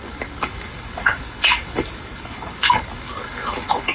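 A cooked lobster tail being pulled apart by hand: a handful of faint, scattered clicks and crackles from the shell.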